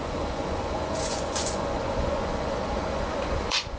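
A Go stone placed on a wooden Go board with one sharp click near the end, over a steady faint hum. Two faint soft scrapes come a little over a second in.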